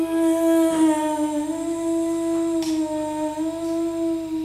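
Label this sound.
singer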